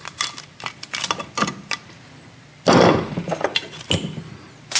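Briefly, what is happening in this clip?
Metal engine parts being handled as the split crankcase of a Maico 500 two-stroke is taken apart.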